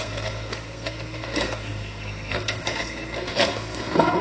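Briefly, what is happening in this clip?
Mini excavator at work on a stone wall.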